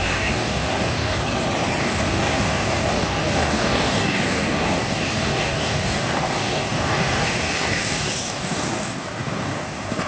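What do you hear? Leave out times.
A train rolling past close by: a steady heavy rumble of steel wheels on the rails, with high wheel-squeal tones gliding above it and the clickety-clack of rail joints.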